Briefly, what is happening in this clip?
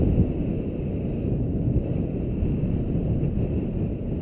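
Airflow buffeting the microphone of a camera carried by a paraglider pilot in flight.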